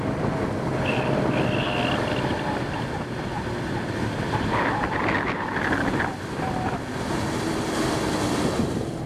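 Small fishing boat underway: a steady motor hum under water washing along the hull, with wind on the microphone.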